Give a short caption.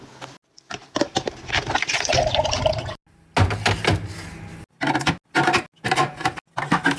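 Pickles and brine poured from a jar into a plastic container.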